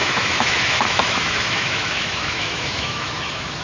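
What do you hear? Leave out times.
Outdoor background ambience.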